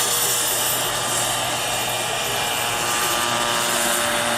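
Turbine-powered radio-controlled scale Agusta 109 helicopter in flight: the model turbine engine whines steadily over the noise of the rotor.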